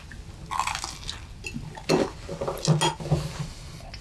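A corn dog on its stick set down on a plate: a sharp clink about two seconds in, then a second clink with a little clatter about a second later.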